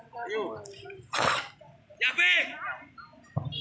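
Spectators shouting short calls at a football match: a sharp breathy burst about a third of the way in, then a loud high-pitched yell past the middle.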